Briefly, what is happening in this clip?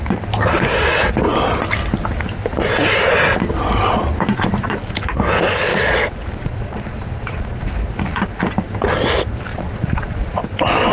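A wooden spoon mixing rice with side dishes in a stainless-steel bowl: repeated clicks and taps of the spoon against the metal. A few loud breaths through the nose close to the microphone stand out over the mixing.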